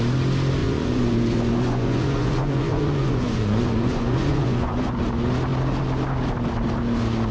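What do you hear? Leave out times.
1100 cc jet ski engine running hard under way, its pitch dipping and rising several times as the throttle is worked, over a steady rush of wind and water.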